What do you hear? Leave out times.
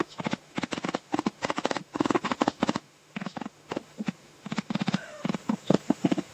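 A hammer tapping and driving nails into a plywood box panel, in quick bursts of many strikes with short pauses between them.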